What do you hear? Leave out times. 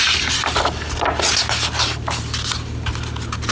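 Pages of a large paper picture book being turned by hand: several rustling, sliding paper sounds.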